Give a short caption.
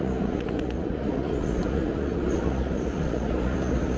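Metro train running, heard from inside the passenger car: a loud steady rumble of wheels on rails and running gear, with a steady whine over it.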